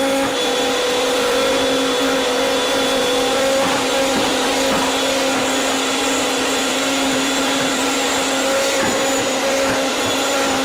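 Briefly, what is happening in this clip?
Canister vacuum cleaner running steadily and loudly on carpet, its motor giving a constant hum with a high whine.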